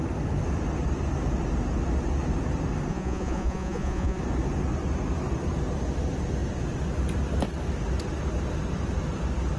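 Steady roar inside an airliner cabin in flight: engine and airflow noise heard at a window seat, heaviest in the low end. A few brief clicks come about two-thirds of the way through.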